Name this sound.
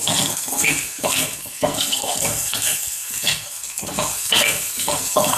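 wok stirring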